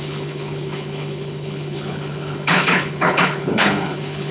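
Chalk writing on a blackboard: a quiet stretch, then from a little past halfway a handful of short scratchy strokes and taps, over a steady low electrical hum.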